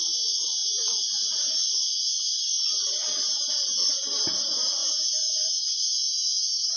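A steady, high-pitched insect chorus droning without a break, with fainter, irregular lower sounds beneath it, strongest around the middle.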